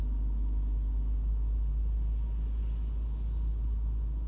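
Steady low rumble of a car driving along a rain-wet road, heard from inside the cabin.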